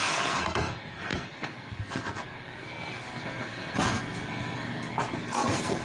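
Kitchen clatter: a few sharp knocks of dishes and trays being handled on a counter, the loudest a little after three and a half seconds in, over a faint steady hum.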